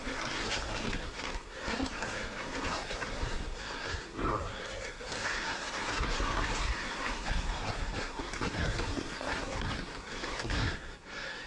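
A mountain biker's heavy breathing and grunts of effort while struggling up a steep, rocky climb on an e-bike, with the bike and tyres knocking on loose stones now and then.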